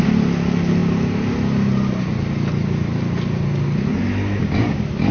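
A motor vehicle's engine running at low revs, its pitch rising about five seconds in as it speeds up.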